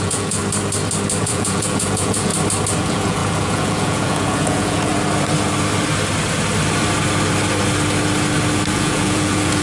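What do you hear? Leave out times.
Miele W1 WMF121 front-loading washing machine running with water in the drum.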